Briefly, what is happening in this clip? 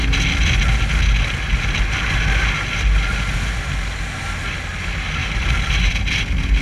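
Motorcycle engine running under way, rising in pitch several times as it accelerates, over heavy wind rumble on a helmet-mounted camera.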